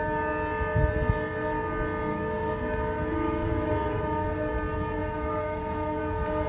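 Shabbat siren sounding over the city: a steady, horn-like tone of several pitches held without a break. A brief low thump comes about a second in.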